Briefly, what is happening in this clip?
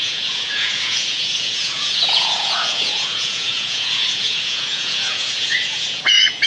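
A dense chorus of small birds chirping, with a couple of brief lower calls.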